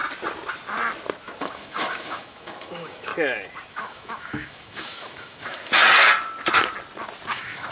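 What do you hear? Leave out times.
Chickens clucking in a farmyard, with scattered small clicks and knocks from handling a roll of wire fencing.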